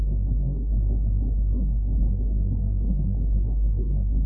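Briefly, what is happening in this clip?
Steady low hum with several held tones, unchanging throughout; no clicks or other distinct sounds stand out over it.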